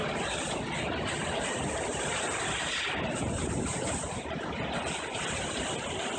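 Coal-fired steamship TSS Earnslaw under way: steady rushing of churning wake water along the hull over a low machinery rumble, with a louder low surge around three to three and a half seconds in.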